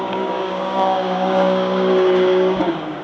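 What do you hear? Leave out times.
BMW coupe's engine held at steady high revs while drifting in circles on wet pavement.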